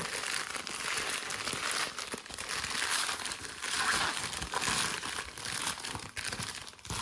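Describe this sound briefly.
A USPS mailer bag crinkling and rustling continuously as it is handled and pulled open by hand.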